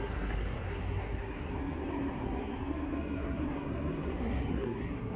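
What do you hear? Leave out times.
Street traffic.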